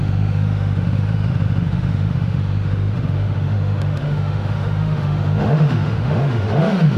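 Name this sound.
motorcycle engine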